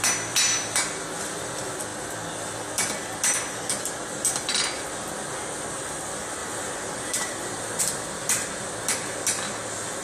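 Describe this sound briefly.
Blacksmith's hand hammer striking red-hot wrought iron on an anvil, shaping the tines of a sunburst finial.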